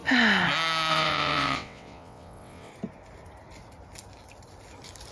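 A Zwartbles sheep bleats once, a long call of about a second and a half whose pitch drops at the start and then holds steady.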